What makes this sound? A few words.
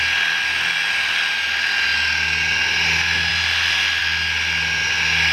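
rotary polisher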